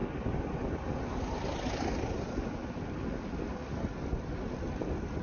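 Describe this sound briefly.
Wind rushing over the microphone and road noise from a vehicle moving along an asphalt road, steady throughout.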